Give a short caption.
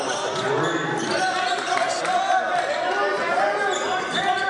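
Voices of people talking during a basketball game, with the thuds of a basketball being dribbled on a hardwood gym floor.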